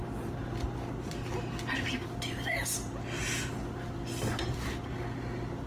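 Large kitchen knife chopping down into the hard rind of a whole spaghetti squash on a plastic cutting board: a handful of scattered knocks as the blade strikes. A few faint breathy vocal sounds come between the knocks.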